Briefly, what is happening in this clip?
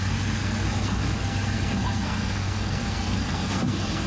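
Caterpillar wheel loader's diesel engine running and working under load.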